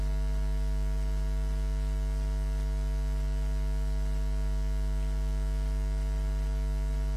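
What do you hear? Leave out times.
Steady low electrical mains hum with a stack of higher overtones, unchanging in pitch and level.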